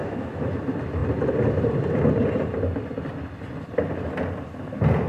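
Bin lorry working at the kerb: engine and lifting gear running steadily, with a few sharp knocks of bins in the second half.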